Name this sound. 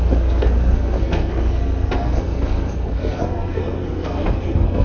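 train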